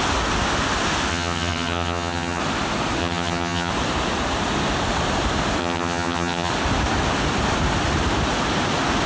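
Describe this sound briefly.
Ocean surf: small waves breaking and washing up a sandy beach in a steady rushing hiss, swelling a little now and then.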